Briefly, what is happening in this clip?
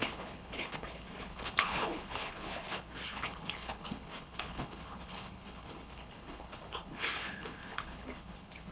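Close-up mouth sounds of someone biting and chewing crunchy Reese's Puffs cereal, in irregular crunchy bursts.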